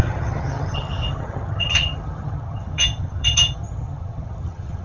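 Small metal parts clinking as they are handled: about five short, ringing metallic taps, the loudest about two seconds in and a quick pair later. A low steady hum runs underneath.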